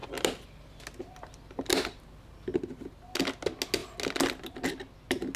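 Hard plastic clicking and snapping from the melted-on plastic tabs of a Mercedes W204 door panel's handle trim piece being cut off and the piece worked loose by hand. A scattered run of sharp clicks, thickest around the middle and near the end.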